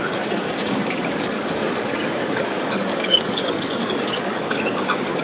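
Steady hubbub of a busy exhibition hall with many small scattered clicks and knocks. A brief high squeak about two and a half seconds in is the loudest moment.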